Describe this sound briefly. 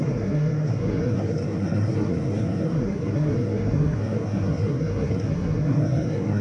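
Interior of a Class 180 diesel multiple unit under way: the underfloor diesel engines and transmission run with a constant rumble of wheels on rail.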